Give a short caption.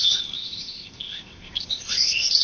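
European goldfinch twittering and singing.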